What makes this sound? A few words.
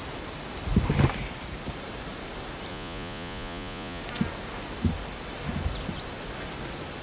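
insects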